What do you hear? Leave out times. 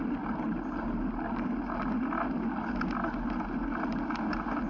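Fat bike ridden through deep snow on nearly deflated tyres: a steady noise of the tyres pressing through the snow and the bike rattling over it, with wind on the microphone.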